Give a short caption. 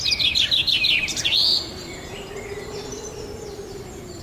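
Small birds chirping and singing short rapid trills again and again, over a faint low hum.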